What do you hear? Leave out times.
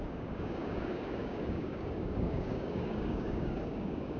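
Wind buffeting the microphone over the steady wash of ocean surf breaking on a sandy beach.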